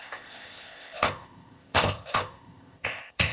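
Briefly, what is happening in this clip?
Kitchen handling sounds while making karak tea.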